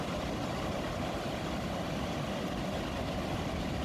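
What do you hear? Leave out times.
Steady roar of ocean surf breaking on a sandy beach, with wind buffeting the microphone in low rumbles.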